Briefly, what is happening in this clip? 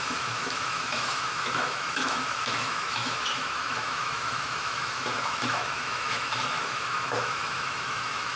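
A black spatula stirs chicken livers and freshly added coconut milk in a non-stick pan, with soft scrapes and clicks over a steady hiss from the sauce cooking on the flame.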